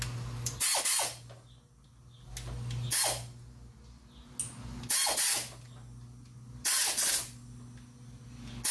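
Ratchet wrench tightening the camshaft timing-gear bolts on a Chevy 350 V8, a short burst of clicking about every two seconds, five times. A steady low hum runs underneath.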